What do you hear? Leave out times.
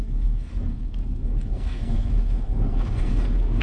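Steady wind noise on a GoPro's microphone while riding a mountain bike down a dirt trail, with the tyres on dirt and leaves and many short clicks and rattles of the bike over bumps.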